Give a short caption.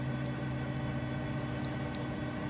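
Metal lathe running steadily while a diamond burnishing tool rides along a turning steel bar with coolant streaming onto it: a constant machine hum with several steady tones, and the coolant splashing and pattering over it.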